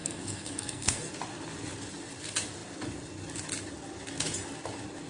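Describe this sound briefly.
Water boiling in a stainless steel pot on a gas burner, a steady bubbling hiss.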